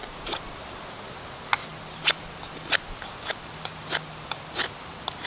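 Knife blade shaving a wooden bow-drill spindle as it is whittled down: about nine short, sharp scraping strokes at an uneven pace, roughly one every half second to second.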